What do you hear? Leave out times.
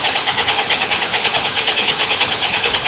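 A 15-inch gauge steam locomotive works a passenger train towards the camera, its exhaust beating rapidly over a steady hiss of steam.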